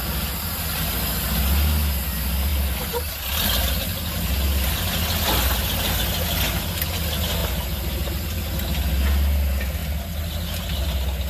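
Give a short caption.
Off-road recovery rig's engine running at a slow crawl with a steady low rumble as it tows a disabled Jeep Wrangler hanging from its crane boom over rock.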